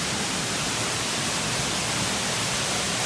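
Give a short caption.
Waterfall and the river below it: a steady, even rushing of water.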